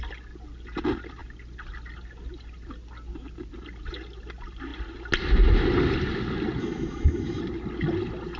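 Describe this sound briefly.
Underwater sound of air bubbles: low muffled knocks.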